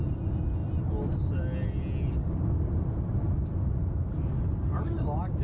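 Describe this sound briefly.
Steady road and engine noise heard from inside a moving minivan's cabin, with muffled voices in the background.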